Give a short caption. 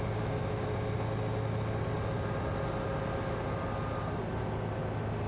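Steady drone inside a New Flyer D60LFR articulated diesel bus with a Cummins ISL9 engine, cruising on the freeway at an even pace, its engine running steadily under road and tyre noise.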